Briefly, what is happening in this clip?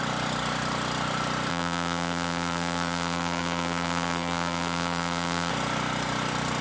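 Single-cylinder Briggs & Stratton 10 HP OHV engine of a PowerBoss 5600-watt portable generator running steadily with no electrical load yet, shortly after a cold start.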